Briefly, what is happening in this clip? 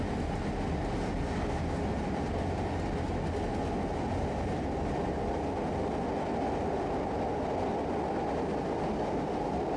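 Steady running noise of a CTA 2600-series rapid-transit car, heard from inside the car as it travels through a subway tunnel: wheels on rail and running gear making a loud, even rumble with no stops or changes.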